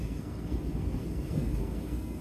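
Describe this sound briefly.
Running noise of the Vande Bharat Express electric multiple unit heard inside the coach at speed: a steady low rumble.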